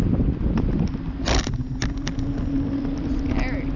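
Wind buffeting the microphone of a parasail-mounted camera as a low rumble, with a steady hum from about a second in. Sharp clicks and one loud knock about one and a half seconds in.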